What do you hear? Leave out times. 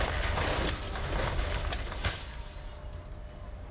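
Demolition excavator running with a heavy rumble as its attachment tears into the building, with cracks and crashes of breaking timber and falling debris.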